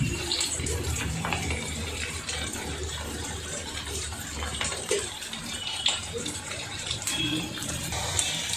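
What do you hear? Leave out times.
Batter-coated cauliflower deep-frying in hot oil in a steel kadai.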